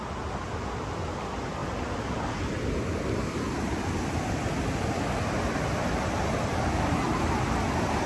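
Steady rush of falling water from a monsoon waterfall, growing slowly louder.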